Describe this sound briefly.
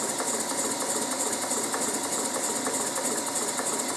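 Märklin 4161/94/11 twin-cylinder toy stationary steam engine running steadily on low-pressure compressed air (about 5–8 PSI), with a rapid, even mechanical clatter of its cylinders and crank.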